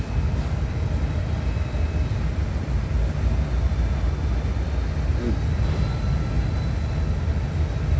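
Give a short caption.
Steady low rumble of outdoor background noise, with no clear events in it.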